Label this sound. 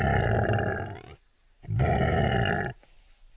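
animal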